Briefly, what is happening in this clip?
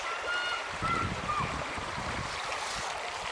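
Shallow stream running over rocks: a steady rush of water.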